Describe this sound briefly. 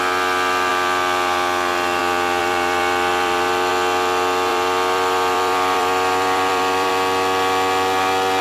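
Racing motorcycle engine at high revs, heard from the bike while lapping a track.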